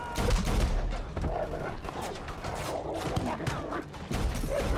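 Gunfire in quick succession, many shots and impacts close together, heaviest about half a second in, with a dog barking among the shots.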